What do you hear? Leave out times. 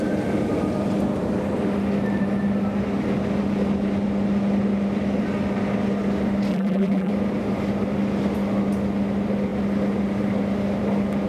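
A 2012 SMW traction elevator car riding through its shaft: a steady hum with one constant low tone, over an even rushing ride noise.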